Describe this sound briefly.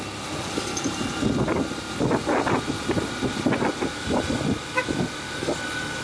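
Engine of a Honda TMX Supremo motorcycle running as the bike rides along.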